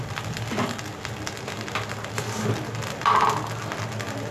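Basmati rice frying in butter in a pan: a steady low sizzle with small clicks and scrapes, and one louder knock about three seconds in.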